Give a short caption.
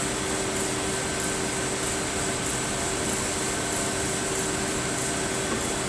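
Steady hum of workshop machinery and ventilation: a constant hiss with several fixed hum tones. There are a couple of faint knocks as the laminated board panels are handled.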